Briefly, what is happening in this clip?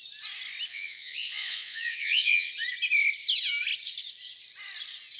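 Dawn chorus: many songbirds singing at once, their songs and calls overlapping densely throughout.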